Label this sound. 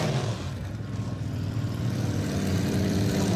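truck engine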